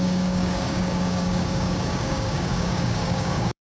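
Business jet's rear-mounted turbofan engines running as it taxis: a steady roar with a held hum beneath it, cutting off suddenly near the end.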